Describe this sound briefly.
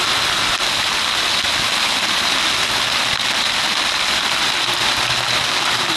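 Steady rain falling on a camouflage tarp shelter and wet ground.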